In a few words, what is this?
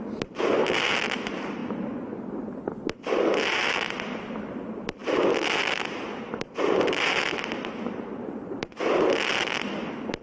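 firework cake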